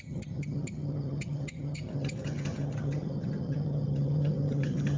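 Low engine hum growing steadily louder, like a motor vehicle drawing near, with rapid sharp high clicks scattered over it.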